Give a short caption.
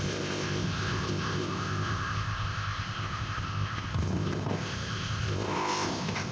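Small motorcycle engine running loud through an exhaust with its filter removed, revved up and down a few times.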